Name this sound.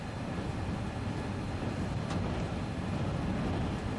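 wind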